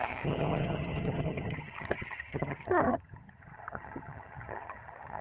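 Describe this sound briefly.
Muffled water noise with the camera under the sea surface: sloshing and gurgling with low thumps.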